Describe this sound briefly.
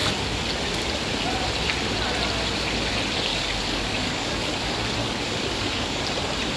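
Water pouring from stone spouts into a pond: a steady splashing rush like a stream.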